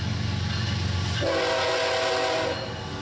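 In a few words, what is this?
freight train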